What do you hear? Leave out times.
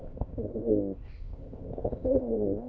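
Rock pigeons cooing, a near-continuous run of low, wavering coos one after another.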